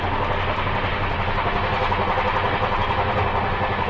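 Loud, steady running noise of an express train coach travelling at about 120 km/h, heard from inside at the coach end: a constant low rumble of the wheels and bogies with rattling on top.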